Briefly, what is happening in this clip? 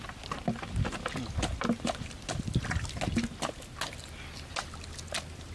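Hands splashing and sloshing through shallow muddy water.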